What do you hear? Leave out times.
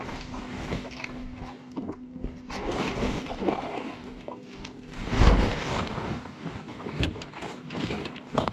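Water lapping and sloshing against a float tube, with close-up knocks, thumps and rustles from handling the fly rod, line and clothing.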